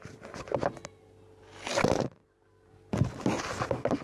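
Handling noise from a phone camera being picked up and moved: a few sharp knocks and clicks near the start, then two longer bursts of rubbing and rustling against the microphone, one around the middle and one near the end.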